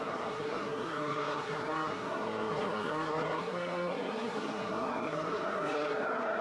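Brass ensemble of trumpets, French horn, trombones and tuba playing slow, sustained chords, with a passing vehicle underneath as a whine that rises and then falls in pitch.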